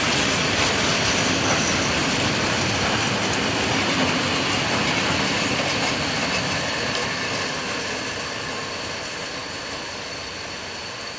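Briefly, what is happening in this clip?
Railway tank wagons of a freight train rolling past close by, their wheels running steadily on the rails.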